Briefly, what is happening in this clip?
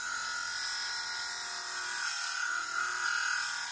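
A piece of metal ground against the abrasive disc of a homemade disc sander driven by a washing machine motor, throwing sparks. It makes a steady, harsh grinding sound with a strong high whine.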